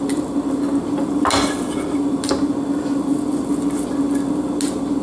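A table knife scraping and clinking on a dinner plate while cutting steak: a few light, separate clinks, the loudest about a second in, over a steady low hum.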